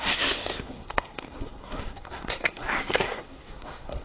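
Close-miked chewing of a soft taro-paste pastry: irregular moist mouth sounds with scattered sharp clicks.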